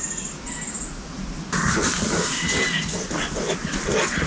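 A dog panting faintly in quick, rhythmic breaths, starting about two seconds in. Before that there is near quiet, with a faint high thin tone.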